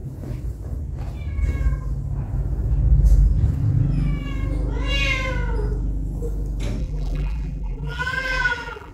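Young puppies whining and whimpering in several short, high-pitched calls that rise and fall, the loudest near the end, over a low rumble.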